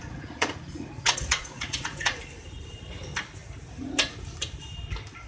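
Hand tools clinking and tapping on the steel of a red trolley floor jack under repair: about ten irregular, sharp metallic clicks, some with a short ring.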